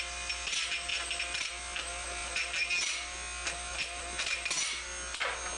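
Braun hand blender's electric motor running with a steady whine, while a pencil pushed into its spinning blade head ticks and clatters against it, sharpening the eraser end.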